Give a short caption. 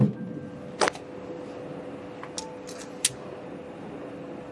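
Scattered small clicks, taps and handling noises as plastic pneumatic air tubing is pushed into fittings and moved about inside a metal cabinet.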